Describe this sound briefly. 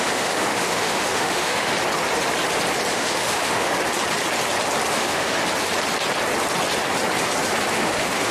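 Steady rain falling.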